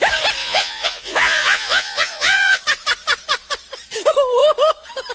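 Children laughing hard: high-pitched laughter in quick repeated pulses, several strings of it with short breaks between.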